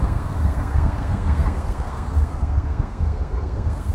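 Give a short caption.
Wind buffeting a phone's microphone while cycling, an uneven low rumble with a light hiss over it.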